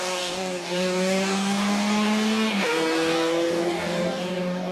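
Renault 5 Turbo rally car accelerating hard away through a bend, its engine note rising, then dropping with an upshift nearly three seconds in before fading as the car goes off up the road.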